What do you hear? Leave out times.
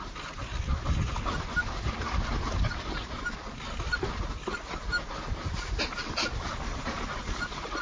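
Mountain bike riding along a dirt forest trail: tyre and drivetrain noise with low wind rumble on the camera.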